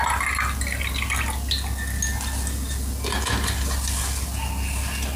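Liquid poured from a plastic bottle into a glass with ice, trickling faintly for about the first second, then near silence with a single small click about three and a half seconds in.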